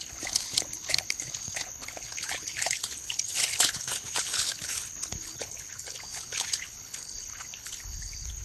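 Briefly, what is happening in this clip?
Countryside ambience dominated by a steady high insect drone.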